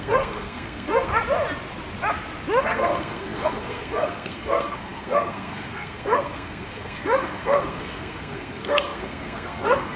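A dog barking over and over in short, high yips, about one or two a second, each falling in pitch; the barking stops about a second before the end.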